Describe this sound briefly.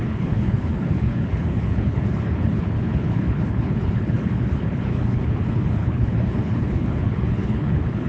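Cabin noise of a Fokker 50 twin turboprop on approach: the engines and propellers make a steady, even low drone.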